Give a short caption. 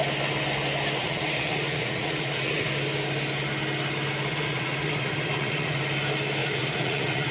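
Yanmar three-cylinder diesel engine driving a water pump, just started.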